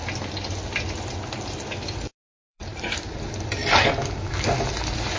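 An egg frying in hot oil on a flat tawa, with steady sizzling and small crackles. The sound cuts out completely for about half a second midway. About three and a half seconds in, a metal spatula scrapes under the egg and the sizzle briefly gets louder.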